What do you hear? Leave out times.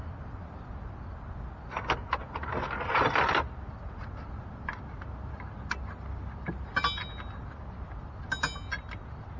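Hand tools clinking on metal in a car's engine bay as mount bolts are worked by hand.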